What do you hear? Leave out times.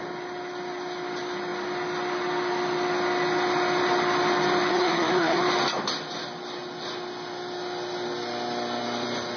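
Lakeside Stanpac inserter machine running, its roller chain drive moving over the sprockets with a steady mechanical hum and whine.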